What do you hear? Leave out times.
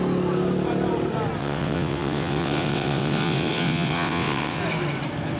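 A motor engine revving, its pitch rising and falling several times, with people's voices mixed in.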